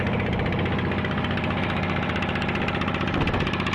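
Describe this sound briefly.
Small fishing boat's engine running steadily under way, loud and unbroken, with water rushing past in the wake.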